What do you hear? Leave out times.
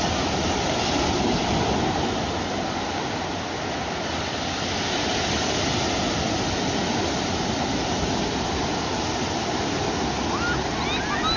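Steady rushing of water.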